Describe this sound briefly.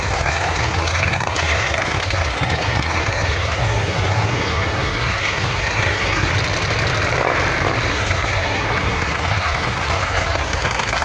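Many motorcycle engines running together at low speed as a column of cruiser, touring and sport motorcycles rides slowly past, a steady loud engine din with no break.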